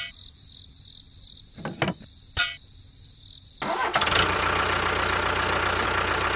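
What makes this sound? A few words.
rooster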